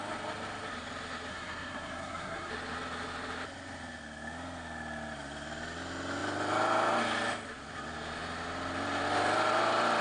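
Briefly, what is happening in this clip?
Motorcycle engine and exhaust pulling hard under throttle, the pitch climbing, dipping briefly as it shifts up, and climbing again.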